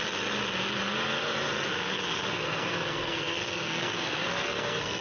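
Demolition derby trucks' engines revving as they manoeuvre in the ring, several pitches wavering up and down over a steady loud din.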